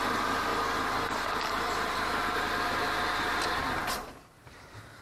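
Fiat Mobi engine idling steadily, with a few light clicks, then cutting off abruptly to dead silence near the end.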